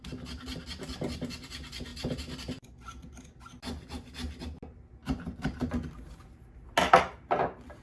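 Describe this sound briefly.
Hand rasp scraping inside a bowling ball's thumb hole, filing out one side of the hole to oval it, in short runs of strokes with a couple of longer scrapes. A few sharp knocks come between the runs.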